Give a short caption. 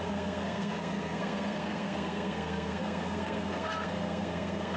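2010 John Deere 50D compact excavator's engine running steadily under throttle as its boom, arm and bucket are worked hydraulically, with a handful of sharp knocks and clanks from the working machine scattered through.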